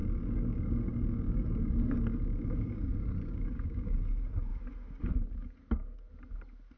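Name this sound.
bicycle riding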